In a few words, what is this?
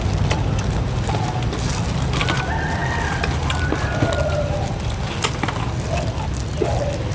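rooster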